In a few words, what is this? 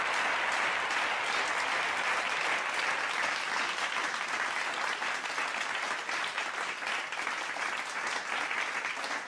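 applause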